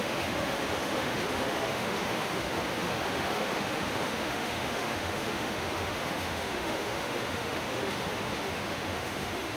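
Strong rain falling steadily: an even, dense hiss with no let-up, easing very slightly near the end.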